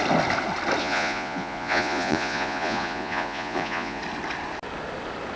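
Water splashing as a man wades and runs through a shallow, rocky river, one surge of splashes after another. About four and a half seconds in it gives way to the steady rush of the stream flowing.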